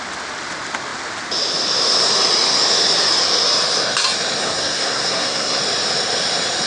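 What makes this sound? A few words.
gas burner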